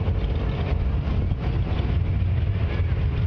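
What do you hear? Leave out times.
Classic cars driving slowly past one after another, their engines running at low speed.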